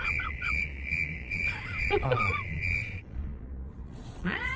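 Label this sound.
cat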